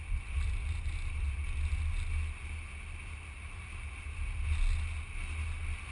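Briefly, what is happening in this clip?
Vehicle driving along a paved road, heard as a steady low rumble of wind and road noise with a steady hiss above it, picked up by a camera mounted on the outside of the vehicle.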